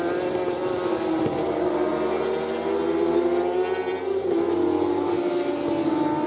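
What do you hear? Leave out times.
Several JSB1000 superbikes' inline-four engines running hard around the circuit, their pitch repeatedly rising and falling as the bikes accelerate and change gear. The sound never stops, with several bikes overlapping.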